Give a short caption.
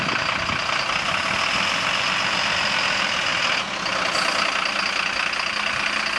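Diesel engine of a Mercedes-Benz Axor fire engine (TLF 20/40-SL tanker) starting.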